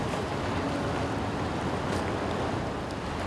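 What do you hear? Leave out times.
Steady rushing of sea water churned against the quay by a docked ferry's propeller wash, with wind buffeting the microphone and a low, steady hum from the ship.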